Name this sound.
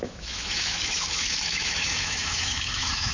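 water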